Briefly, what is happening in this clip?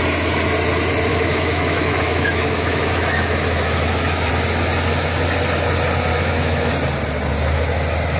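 Shantui SD16E crawler bulldozer's diesel engine running with a steady low drone, with short high squeaks and squeals coming and going from the steel tracks as the machine crawls over loose gravel.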